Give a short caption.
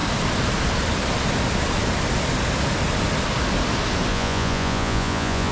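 St. Mary Falls and the whitewater below it rushing, a loud, steady wash of falling water.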